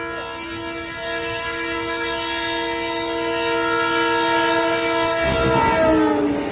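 Railway locomotive's horn sounding in one long blast as a warning at a level crossing. About six seconds in, the locomotive passes: the horn's pitch drops and a loud rush of engine and wheel noise sweeps by.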